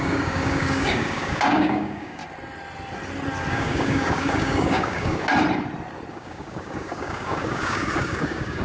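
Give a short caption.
A 16-ton pile hammer striking a steel pile casing.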